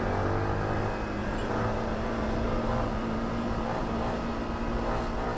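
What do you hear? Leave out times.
Yamaha Sniper underbone motorcycle engine running under way with wind and road noise.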